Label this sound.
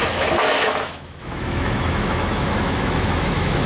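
semi truck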